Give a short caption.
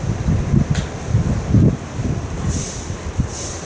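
A horse's hooves on a sand arena surface: dull, irregular thuds as it trots and canters, with wind noise on the microphone.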